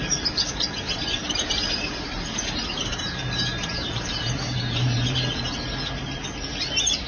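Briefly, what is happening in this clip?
European goldfinch hens in a wire cage calling: short, high chirps and twitters scattered throughout, some in quick runs.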